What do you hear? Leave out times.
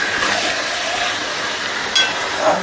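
Chicken and spices frying in oil in a pan with a steady sizzle, while a spatula stirs and scrapes and now and then knocks against the pan.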